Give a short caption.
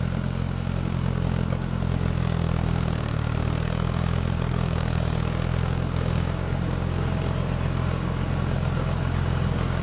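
Mahindra tractor's diesel engine running steadily under load as the tractor pushes through deep, flooded paddy-field mud.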